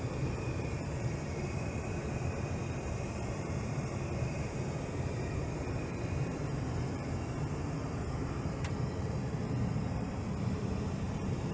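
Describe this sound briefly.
Steady in-flight cabin noise of an Embraer E190 airliner in cruise, its two General Electric CF34 turbofans and the airflow making a constant low rumble, heard from inside the aircraft's rear lavatory.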